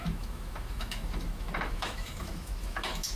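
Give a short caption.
Hydraulic trolley jack being worked to lift a car: a series of irregular metallic clicks and clanks over a low steady hum.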